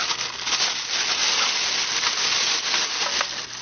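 Thin clear plastic packaging bag crinkling and rustling continuously as a small camera is worked out of it by hand, dying down near the end.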